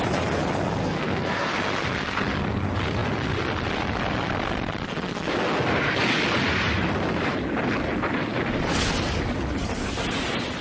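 Continuous rumble of a tank battle: tank engines and tracks with dull explosions, swelling louder about two, six and nine seconds in.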